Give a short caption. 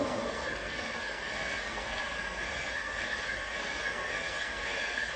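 Virgin Trains East Coast InterCity 225 electric train (Class 91 locomotive with Mark 4 coaches) passing through the station at speed.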